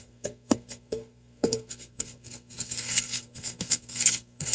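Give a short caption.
Basting brush stroking and dabbing barbecue sauce onto a raw slab of pork ribs: a run of short, wet, scratchy strokes.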